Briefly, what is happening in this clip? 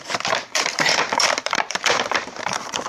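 A cardboard Funko Pop vinyl figure box being opened by hand, its card flaps and clear plastic insert crinkling and crackling with many small irregular clicks and rustles.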